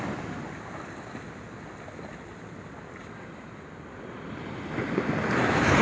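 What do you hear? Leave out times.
Ocean surf.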